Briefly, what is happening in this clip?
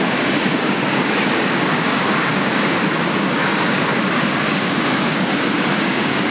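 Freight train of open-top wagons rolling past close by: a loud, steady noise of wheels running on the rails.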